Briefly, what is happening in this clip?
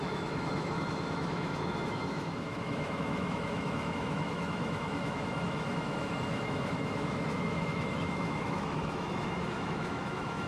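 Rotary carpet extractor working across the carpet: a loud, steady rush of vacuum suction with a faint whine, drawing dirty water up its clear recovery tube.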